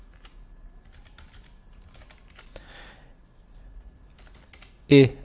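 Computer keyboard keystrokes, faint and irregular: an encryption password being typed twice at a terminal prompt, then a short command entered.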